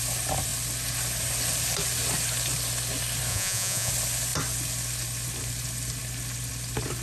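Onions and green peppers sizzling as they sauté in a stainless steel pot, stirred with a utensil that clacks sharply against the pan a few times, the loudest clack just past halfway.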